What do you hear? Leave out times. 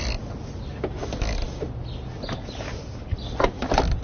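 Ratchet wrench with a 10 mm socket clicking as a battery terminal clamp bolt is tightened, in short irregular runs of sharp clicks.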